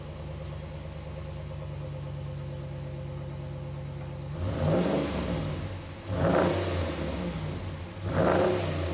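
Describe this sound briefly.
Ram 1500's 5.7-litre HEMI V8 idling through a high-flow KM sports muffler and twin tailpipes.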